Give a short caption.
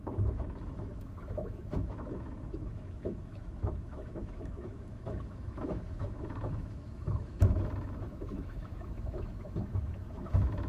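Wind buffeting an outdoor microphone: a steady low rumble with irregular gusty thumps.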